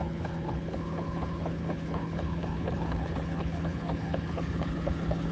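Caterpillar AP655F tracked asphalt paver on the move: a steady diesel engine hum under a rapid, irregular run of clicks and short squeaks from its crawler undercarriage.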